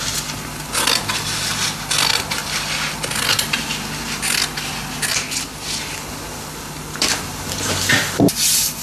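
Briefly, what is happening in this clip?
Scissors snipping through a sheet of glue-damp printed wallpaper: a scattered series of cuts and paper rubbing as the overhang is trimmed roughly to shape.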